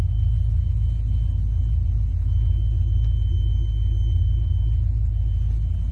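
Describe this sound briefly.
The engine of a 1985 Chevrolet C10 custom truck idling with a steady low rumble.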